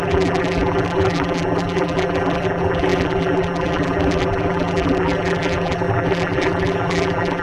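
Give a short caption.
Steady, loud industrial drone of the machinery around an aluminium holding furnace: a constant low hum with a higher steady tone over a dense hiss, unchanging throughout.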